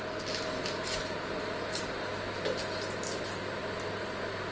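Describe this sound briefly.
Dry onion skin crackling and rustling as small onions are peeled by hand with a little knife: scattered faint crackles.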